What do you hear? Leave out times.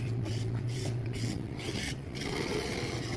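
Small hobby robot's gear motors and servos whirring as it drives and moves its legs. Under it runs a steady low hum.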